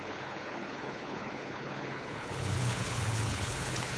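Minced chicken sizzling steadily as it dry-fries in a nonstick pan without oil, the water it released cooking off while it is stirred with a wooden spatula. A low hum joins in about two and a half seconds in.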